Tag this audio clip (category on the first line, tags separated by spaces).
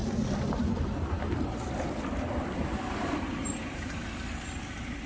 Sound effects > Vehicles
hervanta bus